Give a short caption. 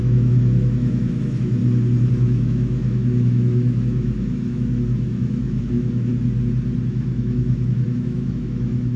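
A steady, low engine-like drone.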